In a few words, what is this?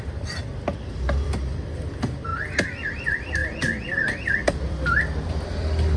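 knife chopping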